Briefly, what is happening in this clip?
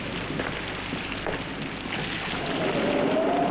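Steady rain falling.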